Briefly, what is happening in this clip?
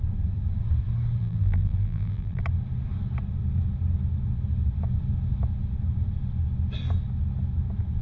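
Car heard from inside the cabin while driving at road speed: a steady low rumble of engine and tyres on the pavement.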